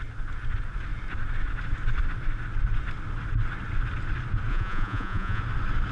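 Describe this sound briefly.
Mountain bike riding fast down a dirt trail: wind buffets the action camera's microphone over a constant rumble of tyres on dirt. A few sharp knocks and rattles come from the bike over bumps.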